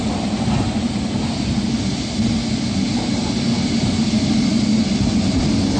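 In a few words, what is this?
tram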